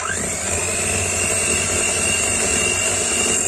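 Electric hand mixer beating whipped cream in a glass bowl: its motor whine rises in pitch as it comes up to speed at the start, then runs steadily.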